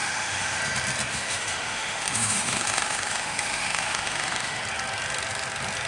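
HO scale model freight cars rolling past on sectional track, their metal wheels clicking over the rail joints with a steady rumble, while the locomotive's DCC sound decoder plays a diesel engine running.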